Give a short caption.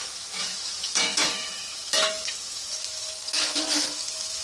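Onions and chillies frying in hot oil in an aluminium pot, sizzling loudly while being stirred with a wooden spatula.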